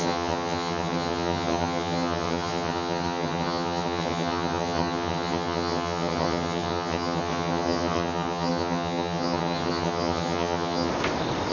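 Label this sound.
cricket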